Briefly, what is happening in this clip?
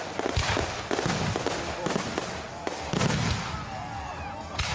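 Fireworks going off: a dense run of crackling reports.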